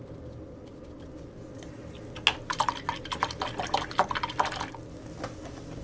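A paintbrush being rinsed in water: a quick run of small liquid splashes and clicks about halfway through, lasting a couple of seconds, over a steady low hum.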